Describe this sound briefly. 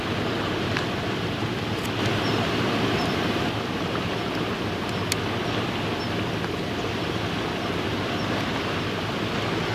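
Steady seaside background noise of wind and small waves lapping at the shore.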